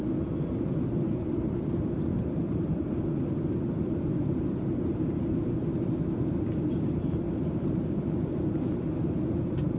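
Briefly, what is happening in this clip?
Airliner cabin noise in flight: the jet engines and rushing air heard inside the cabin as a loud, steady, low noise.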